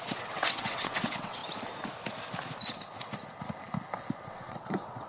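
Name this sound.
horse hooves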